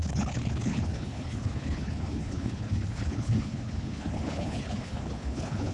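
Union Pacific freight train's cars rolling past at a grade crossing: a steady low rumble with a few sharp clicks, one just before the end.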